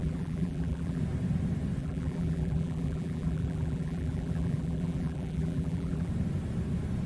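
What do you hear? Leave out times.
Air conditioner running with a steady low rumble that does not change.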